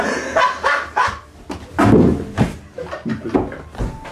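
A man's short laughing yelps and shouts in several bursts, the loudest about two seconds in.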